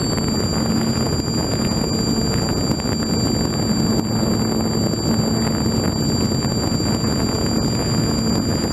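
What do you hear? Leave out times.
Small propeller aircraft's motor running steadily in flight: a constant drone with a thin, steady high whine above it and rushing air, heard from a camera mounted on the aircraft.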